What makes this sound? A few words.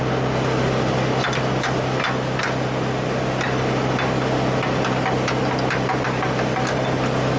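welding arc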